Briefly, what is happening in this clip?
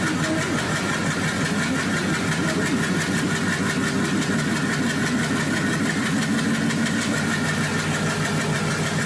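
Diesel locomotive engine running steadily and loudly: a low, even engine note with a rattle and a steady high whine over it.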